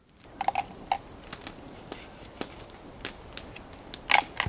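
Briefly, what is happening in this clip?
Gear being handled while packing up: scattered light clicks and crackles.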